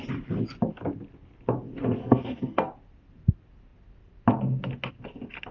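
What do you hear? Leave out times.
Picture cards being slid out of and into a wooden kamishibai stage frame: a run of quick taps and knocks against the wood and the scrape of card sliding.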